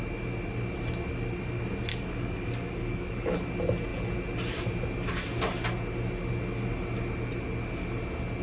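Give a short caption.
Garlic cloves being peeled by hand, the papery skins giving scattered faint clicks and crackles, over a steady electrical hum with a thin high whine.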